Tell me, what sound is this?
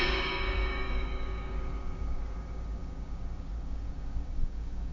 Sound effects > Objects / House appliances
Hitting metal staircase 5
Hitting the metal part of the staircase in my apartment building.
Echo, Metal, Metallic, Staircase, Stairs